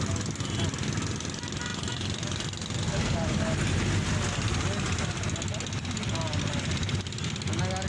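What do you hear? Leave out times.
A man speaking.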